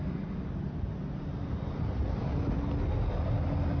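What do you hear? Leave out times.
Rheem RAKA-048JAZ residential air-conditioner condensing unit running.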